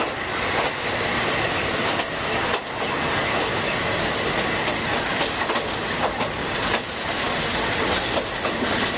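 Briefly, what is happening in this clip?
State Railway of Thailand passenger carriage running along the track, heard from an open window: a steady rush of wheel and rail noise with irregular clacks over the rail joints.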